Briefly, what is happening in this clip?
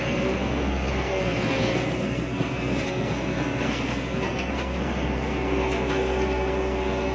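Excavator diesel engine running steadily under load during the recovery of a machine sunk in peat, with a steady low rumble and a whine that comes and goes.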